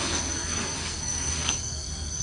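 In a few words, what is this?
insects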